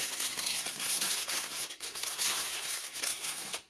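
Aluminum foil crinkling and rustling as it is folded and wrapped around a rack of pork ribs, with a brief drop-out near the end.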